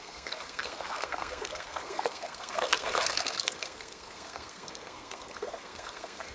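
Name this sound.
river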